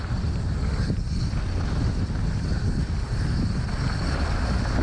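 Steady wind rumble buffeting the microphone of a camera on a moving mountain bike, with tyre and trail noise underneath.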